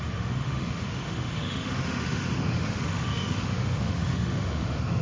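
Steady background rumble of road traffic, vehicle engines running.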